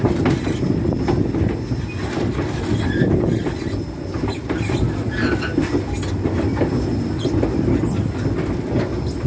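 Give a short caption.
Steam train in motion, heard from an open-air car coupled to Southern Railway No. 401, a 2-8-0 steam locomotive: a steady rumble of wheels and running gear on the track, with frequent clicks and rattles.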